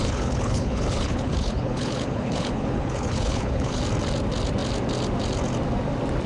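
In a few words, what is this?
river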